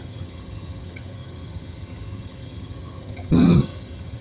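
A few faint computer mouse clicks, spaced apart, over a low steady hum.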